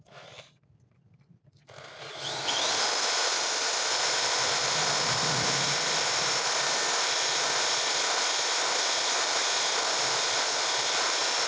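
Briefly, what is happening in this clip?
Electric drill running steadily, spinning a sandpaper-wrapped hone inside the small end of a Yamaha Mio scooter's connecting rod to open up the piston-pin bore, which seized when the engine ran out of oil.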